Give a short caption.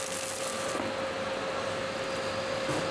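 Automatic fried-rice cooking machine running with a steady hum while egg fried rice sizzles in its pan.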